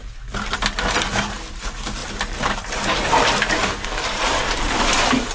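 Rustling and crackling with scattered knocks and clicks as a pile of dry construction debris (wooden planks, plastic sheeting and sacking) is disturbed.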